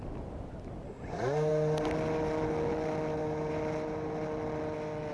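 Radio-controlled model plane's motor spinning up with a rising whine as it is throttled up for takeoff, then running steadily at high power.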